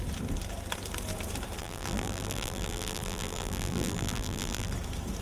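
Dry grass and brush burning, with irregular crackles and pops over a steady low rumble.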